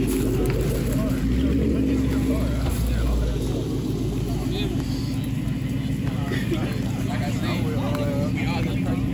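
Car engine running steadily close by. About a second in it swells louder and deeper for roughly two seconds, then settles back.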